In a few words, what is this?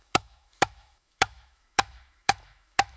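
hammer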